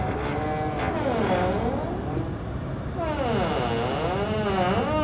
Plänterwald, Berlin, Spree - squeeking landing stage
a little landing stage made a nice squeeking sound
(tech note: SD702, AudioTechnica BP4025)
Berlin, Germany, 22 April